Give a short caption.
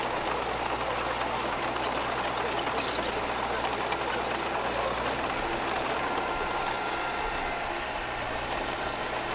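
Bulldozer's diesel engine running steadily under work.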